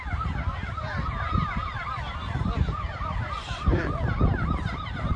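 Emergency vehicle sirens wailing in fast rising-and-falling sweeps, several overlapping at about three sweeps a second, over a heavy low rumble.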